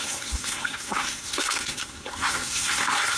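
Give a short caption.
Bare feet wading through shallow muddy water, with irregular small splashes and sloshing at each step and water trickling in between.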